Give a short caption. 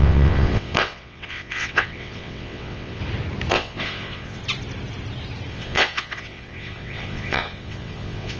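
An axe chopping rotten wood out of a log.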